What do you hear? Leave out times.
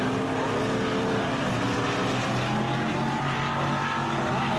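Dirt-track stock car V8 engines racing close together, the engine note rising and falling as the cars lap the oval, dropping as they back off into the turns.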